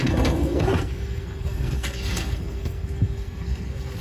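Cabin ambience of a Boeing 757-300 on the ground during boarding: the air system gives a steady low rumble with a steady hum. A few knocks and bumps come close together in the first second.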